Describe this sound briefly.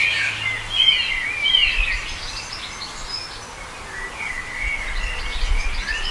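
Garden birdsong: several birds chirping and trilling at once, with many short overlapping calls.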